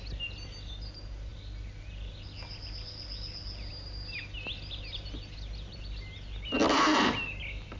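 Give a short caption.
A few wooden knocks and clatters of falling boards and debris.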